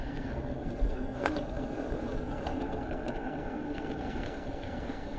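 Noise of an e-bike ride: a continuous low rumble of wind and tyres with a steady hum over it, and a few light clicks and ticks.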